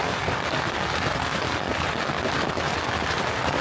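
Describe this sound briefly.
Steady rain falling, a constant hiss with sharp ticks of individual drops scattered throughout.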